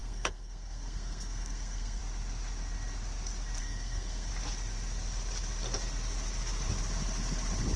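Diesel engine of a standing Syntus LINT multiple unit idling: a steady low rumble with a thin, even high whine above it, and one sharp click about half a second in.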